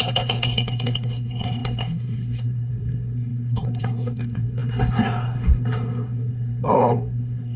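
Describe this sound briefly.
A person sipping and swallowing sparkling water.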